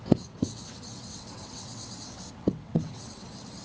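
Chalk scratching on a green chalkboard as words are written, in stretches, with a few short taps of the chalk against the board.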